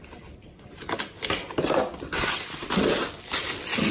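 Clear plastic packaging crinkling and rustling as it is handled, with a few sharper crackles, the loudest about three seconds in.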